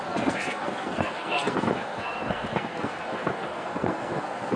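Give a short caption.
A car driving, heard from inside the cabin: steady road and wind noise with several short knocks, and indistinct voices under it.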